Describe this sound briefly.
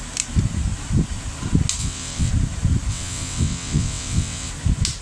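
Plastic case of a feature phone being pried open with a metal opening tool: three sharp clicks as the housing clips snap loose, over low knocks and rubbing from the phone being handled.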